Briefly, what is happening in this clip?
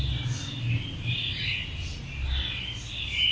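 Budgerigar chirping.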